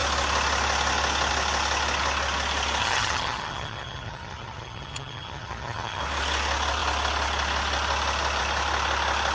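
Caterpillar 3406E inline-six diesel in a 1997 Kenworth T600 running steadily, just started after a crank-no-start traced to a bad fuel hand priming pump. It goes quieter for a couple of seconds midway.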